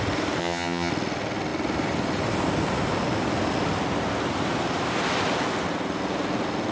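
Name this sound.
waves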